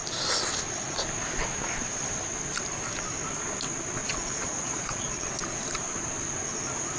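Steady high-pitched drone of crickets or other insects over a low rumbling background, with scattered sharp clicks and smacks of someone chewing food eaten by hand.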